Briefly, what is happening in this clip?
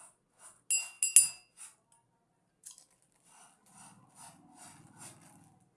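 A metal spoon clinking several times with a brief ringing.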